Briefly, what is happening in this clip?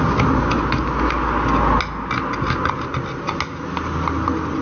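Hand deburring of a freshly drilled valve hole in a pressure-cooker lid: rough scraping of a tool on metal, broken by many sharp clicks and knocks of metal against metal and the workbench.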